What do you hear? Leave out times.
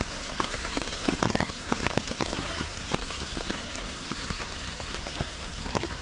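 Steady rain, with many close, irregular drops tapping on an umbrella held overhead.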